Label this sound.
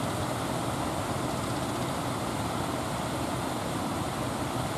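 boat engine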